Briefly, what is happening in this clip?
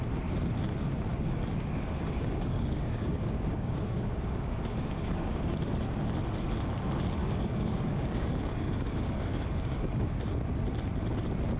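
Steady wind rush buffeting the microphone of a bike-mounted camera on a road bike descending at 25 to 37 mph.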